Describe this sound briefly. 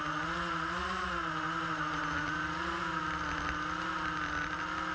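Quanum Trifecta tricopter's brushless motors and propellers whining in flight, the pitch wavering up and down with the throttle.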